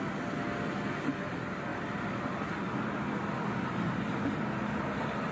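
Valmet 8350 tractor's six-cylinder turbodiesel running at a steady speed.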